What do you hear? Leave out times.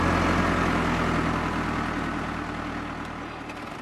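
Case IH 885 tractor's diesel engine running steadily as the tractor is driven slowly.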